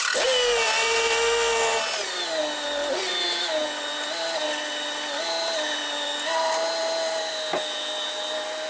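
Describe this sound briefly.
Subaru Outback 3.6R's 3.6-litre flat-six started after a couple of clicks and running at a fast idle with a steady whine.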